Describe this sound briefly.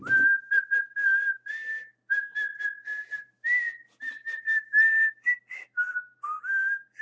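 A person whistling a tune: a run of short held notes that step up and down in pitch.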